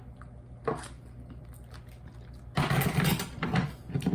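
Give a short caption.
Close-up eating noises from a Polish sausage sandwich being handled and chewed.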